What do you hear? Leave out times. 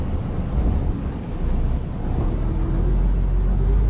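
Chao Phraya Express Boat's engine running steadily under water and wind noise.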